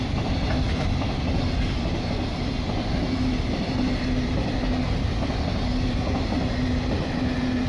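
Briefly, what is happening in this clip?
JR Freight container train passing close by, the rumble and clatter of its wagons' wheels on the rails.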